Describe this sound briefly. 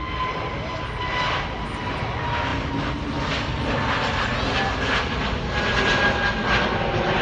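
Airbus A320 jet engines at takeoff thrust as the airliner rolls down the runway and lifts off: a steady rumble with a thin engine whine that slowly falls in pitch.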